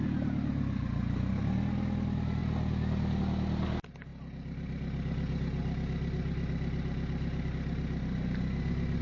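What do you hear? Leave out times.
Rock-crawling buggy's engine running at low revs, rising and falling in several short throttle blips as it crawls over rocks.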